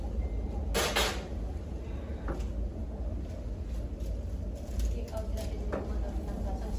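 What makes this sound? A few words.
hammer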